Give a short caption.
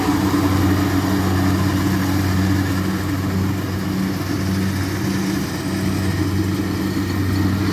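Kubota DC60 combine harvester's diesel engine and threshing machinery running steadily while it cuts rice.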